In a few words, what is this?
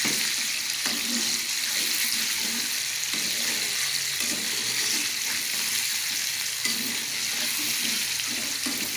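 frying chicken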